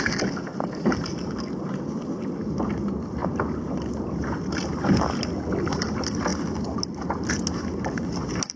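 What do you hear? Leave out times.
Wind buffeting the microphone on a fishing kayak, with scattered knocks and rustles of handling gear and fish.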